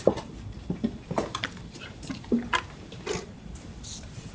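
Scattered short clicks, light knocks and rustles, about a dozen irregular ones: handling noise and movement close to a microphone, over quiet room tone.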